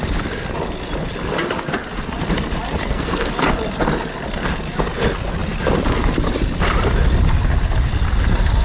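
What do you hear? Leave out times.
Mountain bike riding down a dirt trail: tyres rolling.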